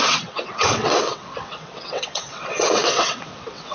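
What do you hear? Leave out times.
A person slurping chicken noodle soup noodles into the mouth in several short sucking pulls, chewing in between.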